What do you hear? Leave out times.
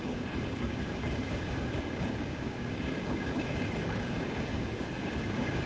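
A train moving on the tracks: steady rumbling rail noise with high whining and squealing tones from the wheels.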